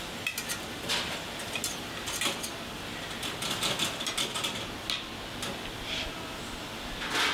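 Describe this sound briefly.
A metal utensil clinking and scraping against a frying pan while serving out cooked meat and vegetables: scattered clicks and knocks over a steady kitchen hum.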